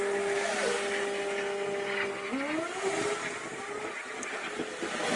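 A steady motor hum that breaks off a little under two and a half seconds in, followed by wavering tones that glide up and down.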